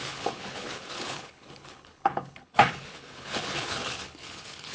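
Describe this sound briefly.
Plastic bags and food packaging crinkling and rustling in irregular bursts as groceries are rummaged through.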